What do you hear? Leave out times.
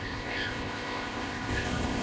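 A rush of noise that grows steadily louder, with a few short high calls over it.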